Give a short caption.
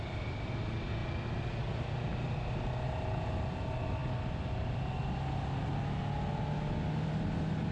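650 cc sportbike engine running on the road, its pitch drifting up and down with the throttle, under heavy wind noise on the onboard microphone.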